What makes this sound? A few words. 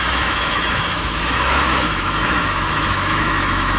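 vehicle engine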